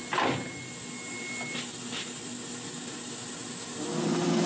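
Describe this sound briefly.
Northwood CNC router machinery running.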